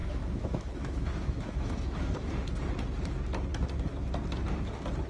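Steady rush of water spray and wind on a fishing boat's deck over a low rumble, with scattered sharp clicks and knocks.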